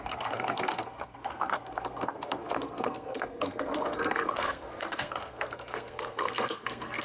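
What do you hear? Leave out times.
Marbles rolling and clattering down a wooden marble run, a dense stream of clicks and rattles.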